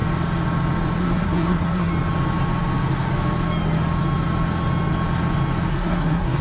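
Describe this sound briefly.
Volvo 4400 wheel loader's diesel engine running steadily, heard from inside the cab, as the loader pushes snow with its 12-foot blade.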